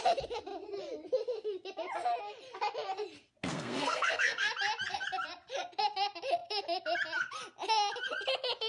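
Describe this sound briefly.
Young children laughing hard and giggling.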